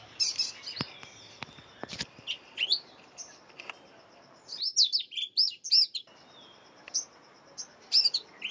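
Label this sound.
bird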